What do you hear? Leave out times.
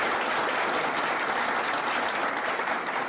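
Audience applauding.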